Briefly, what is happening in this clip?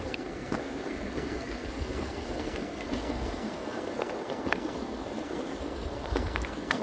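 A fast-flowing mountain river rushing steadily over stones, its current strong.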